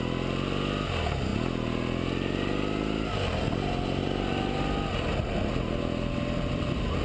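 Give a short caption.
Motorcycle engine recorded from a camera mounted on the bike, with wind noise. The engine pitch sinks gradually as the bike slows.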